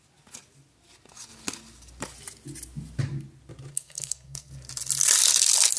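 Foil wrapper of a 1994 Topps Stadium Club baseball card pack being crinkled and torn open by hand, loud from about five seconds in. Before that come a few faint taps and a soft thump.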